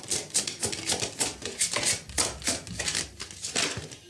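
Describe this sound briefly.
A tarot deck being shuffled and handled.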